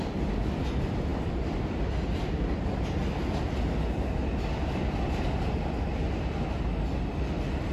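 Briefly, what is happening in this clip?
R142 subway train running into an elevated station on the near track.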